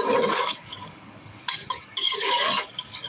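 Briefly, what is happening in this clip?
Metal spoon stirring and scraping sliced onions in hot oil against the bottom of an aluminium pressure cooker, in irregular bursts of scraping with clinks of metal on the pot.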